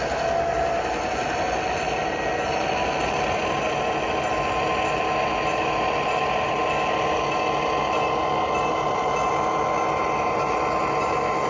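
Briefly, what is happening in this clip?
HO scale model train running on the layout track.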